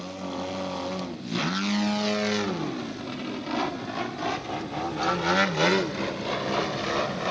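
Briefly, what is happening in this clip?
DA 120cc twin-cylinder two-stroke petrol engine of a large-scale RC Extra 300 aerobatic model, exhausting through canister mufflers, running in flight. Its pitch rises and falls repeatedly as the throttle is worked through the manoeuvres.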